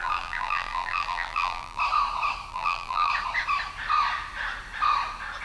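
Blue-winged kookaburra giving its harsh cackling call, a rapid unbroken run of short, coarse notes.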